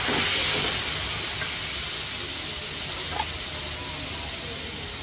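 Thin rava dosa batter sizzling on a hot dosa griddle as it is splashed on by hand to make a lacy dosa: a steady hiss, loudest in the first second, then easing slightly.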